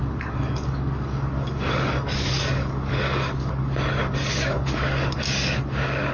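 A person breathing hard in short, hissy huffs, about one or two a second, while eating, with a few small clicks in between.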